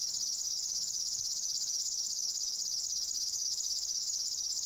river warbler, Meeksi
river warbler up close